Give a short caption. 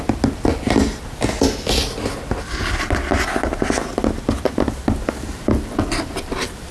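Fingertips tapping and scratching on the printed cardboard box of Audio-Technica ATH-M20x headphones: quick clusters of light taps mixed with stretches of scratchy rubbing.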